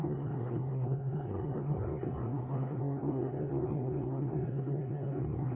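Diamond DA42 twin's engines and propellers running steadily, heard from inside the cockpit as the aircraft rolls on the ground. It is a constant low hum with a higher tone that drops slightly in pitch over the last few seconds.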